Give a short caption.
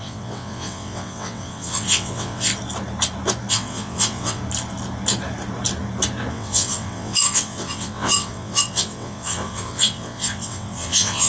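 Eating noises: chopsticks clicking and scraping against a ceramic bowl while rice noodles are chewed.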